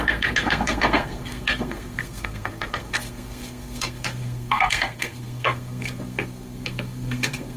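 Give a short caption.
Irregular metallic clicks and knocks in bursts as gloved hands wiggle and pull at a BMW M54 engine's crankshaft pulley (vibration damper), which is stuck and coming off slowly. A faint steady low hum runs underneath.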